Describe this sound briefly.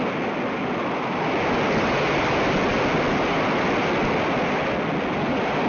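Heavy typhoon seas.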